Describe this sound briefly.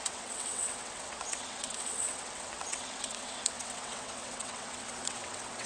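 Footsteps through dry grass and leaf litter on a forest trail: soft, irregular crunches and rustles.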